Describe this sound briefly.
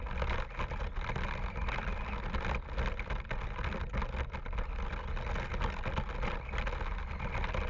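Radio-controlled car driving, heard from a GoPro mounted on it: a steady motor whine over a heavy rumble and constant rattling from the ground.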